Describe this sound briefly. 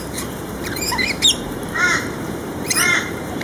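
A flock of rainbow lorikeets feeding at close range, giving sharp screeches and runs of rapid chattering calls in irregular flurries.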